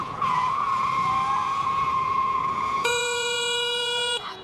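Solar Eclipse 2.0 electric dirt bike's motor whining at a steady pitch over a rush of wind noise while riding at speed. About three seconds in, a horn sounds with one flat, steady note for about a second and a half.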